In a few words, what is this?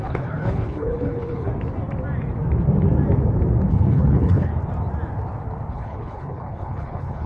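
voices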